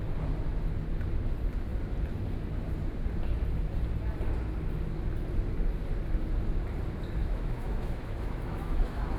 Dàtóng Rd, Danshui District - Crossing walking in the hospital